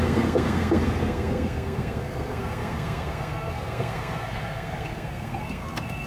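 Diesel multiple-unit passenger train clearing a level crossing and drawing away, its rumble fading steadily, with two sharp knocks about half a second in. Faint short high-pitched tones then repeat every half second or so.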